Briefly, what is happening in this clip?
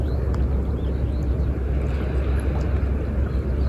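Steady low outdoor rumble at the water's edge of a breakwater, wind and lapping sea water.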